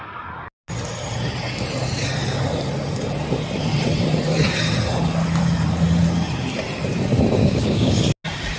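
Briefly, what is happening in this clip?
Heavy rain pouring onto wet pavement and puddles, over the steady low hum of a running vehicle engine.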